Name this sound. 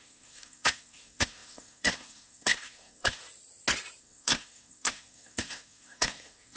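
hoe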